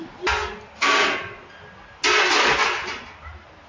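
Metal poles knocking and clanking as they are handled and set up: a light knock, then two loud clanks about a second apart, each ringing on briefly.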